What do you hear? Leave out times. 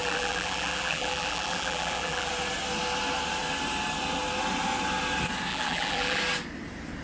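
Carpet extraction wand drawn across carpet: steady vacuum suction with a hiss of spray.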